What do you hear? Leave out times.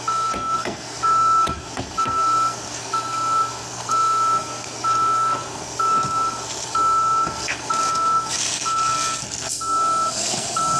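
A vehicle's reversing alarm beeping steadily at an even pace. Sharp snaps of pneumatic roofing nailers come over it, several in quick succession early on and again later.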